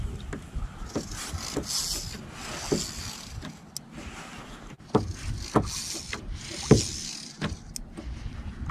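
Fly reel whirring in short bursts as line is wound in, with water slapping the kayak hull in short rising plops.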